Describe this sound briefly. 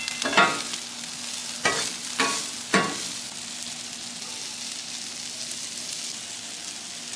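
Taquitos and onions sizzling steadily on the hot steel of a Traeger Flatrock flat-top griddle.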